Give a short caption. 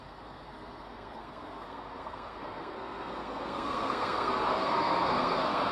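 A tram rolling onto a bridge.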